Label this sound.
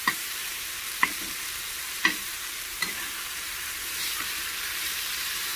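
frying pan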